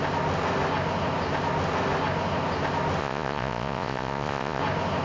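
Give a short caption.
Workshop machinery running steadily: an even mechanical noise with a faint hum, the sound of parchment-processing machines at work.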